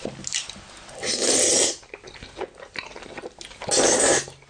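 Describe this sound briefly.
Close-miked eating sounds.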